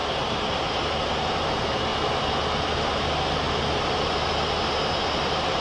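Steady flight-deck noise of a Boeing 737-400 in climb: an even rush of air with a low hum underneath from the engines and air conditioning.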